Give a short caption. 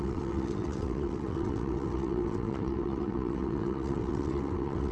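Steady vehicle noise: a constant low rumble with a faint steady hum, unchanging throughout.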